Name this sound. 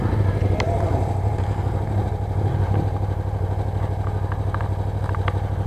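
motorcycle engine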